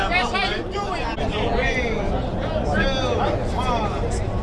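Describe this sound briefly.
Several people talking and calling out at once across an open field.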